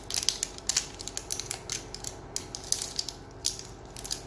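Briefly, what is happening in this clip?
Plastic wrapping crackling and crinkling as it is peeled and torn off an L.O.L. Surprise Pets toy ball.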